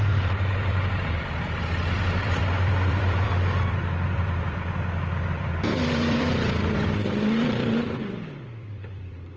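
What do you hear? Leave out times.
Old Ford 2WD mud truck's V8 on open headers revving hard as it digs through a mud pit, the engine pitch rising and falling over and over.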